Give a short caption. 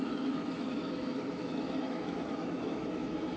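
Traxxas TRX-6 Mercedes-Benz G 63 AMG 6x6 RC crawler's electric motor and gearbox whining as it crawls over rock and sand, the pitch rising and falling slowly with the throttle.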